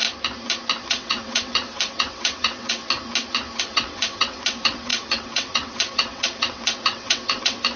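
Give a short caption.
Ringbom-type low-temperature-difference Stirling engine running steadily.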